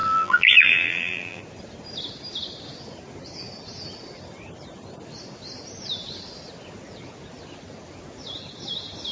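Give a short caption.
Birdsong: many short, high chirps repeated throughout.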